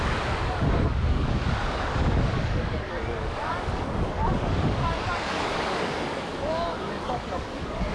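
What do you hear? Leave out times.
Surf washing onto a beach, with wind buffeting the microphone in gusts that give a shifting low rumble.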